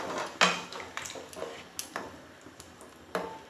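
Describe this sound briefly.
Spatula stirring a watery potato and pumpkin curry in a non-stick kadai, scraping and knocking against the pan in about a dozen short, irregular strokes.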